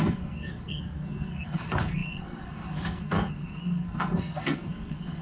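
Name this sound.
wooden knocks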